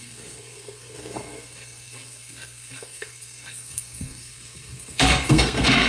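Chopped onion and green pepper being stirred into hot roux in a pot. It is faint at first, then a loud burst of sizzling and scraping lasts about a second near the end.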